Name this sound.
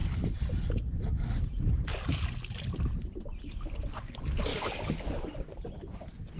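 fish splashing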